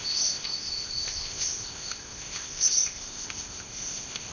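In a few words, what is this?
insects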